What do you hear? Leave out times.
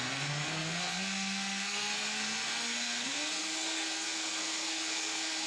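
Countertop blender puréeing a thick homemade tube-feeding blend of milk, fruit, quinoa and spinach.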